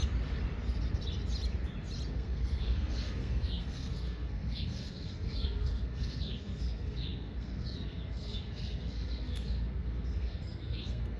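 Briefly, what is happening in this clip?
Small birds chirping, many short high calls in quick succession, over a steady low rumble from a freight train moving off into the distance.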